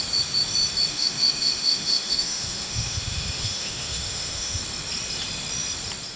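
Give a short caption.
Insects chirring: several steady high-pitched tones with no break.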